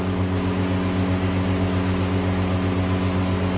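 Steady low hum of a running machine, one unchanging drone made of several even tones.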